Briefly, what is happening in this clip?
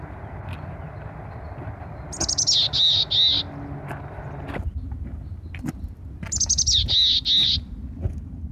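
Birds calling.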